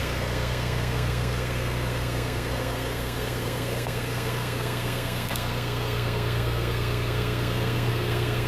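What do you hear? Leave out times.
2009 Nissan Pathfinder's 4.0-litre V6 idling steadily, a low even engine and exhaust drone.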